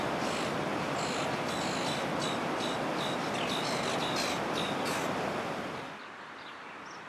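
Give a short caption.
Steady rush of flowing river water, loud and even.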